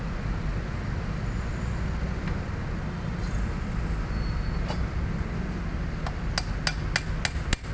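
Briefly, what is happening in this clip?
A hammer tapping on metal.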